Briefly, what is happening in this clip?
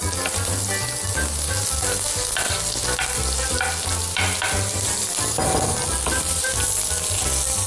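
Chopped onion sizzling as it fries in hot mustard oil in a thick-bottomed pan, with a few sharp knocks of a spatula against the pan.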